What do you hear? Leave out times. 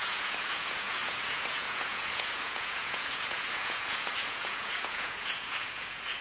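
Audience applauding.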